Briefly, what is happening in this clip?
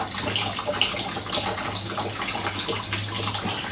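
Water splashing and dripping in a stainless steel kitchen sink as a wet cat's fur is washed and rinsed by hand, with many small irregular splashes.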